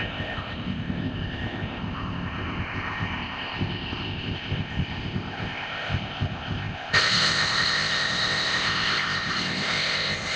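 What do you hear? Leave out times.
Boeing 757-200's two jet engines running at low power as the airliner taxis, a steady rumble with a high whine on top.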